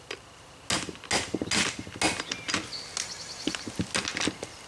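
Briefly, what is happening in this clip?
Power impact wrench hammering in bursts: several short blips.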